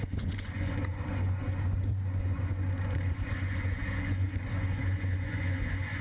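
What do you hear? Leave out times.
Wind rushing over a bike-mounted camera's microphone as the bike rides in a racing pack at around 23 mph: a loud, steady rumble.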